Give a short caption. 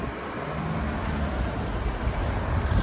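Alstom Citadis 305 tram pulling away, its traction motors giving a faint rising whine as it accelerates off.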